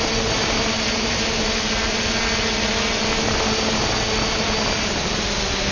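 Multirotor drone's motors and propellers whirring steadily: a hum of several steady tones over a rushing hiss, with the pitch shifting slightly near the end.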